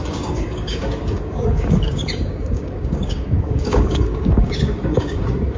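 Rosy-faced lovebirds moving about on a hanging coconut-shell nest and the cage: scattered light taps and scratches of claws and beaks, with a few faint, short high squeaks.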